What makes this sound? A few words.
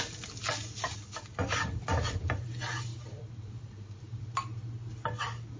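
spatula in pan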